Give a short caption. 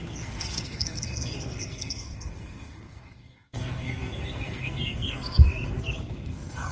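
Small songbirds chirping and trilling in quick, repeated notes over a steady low rumble.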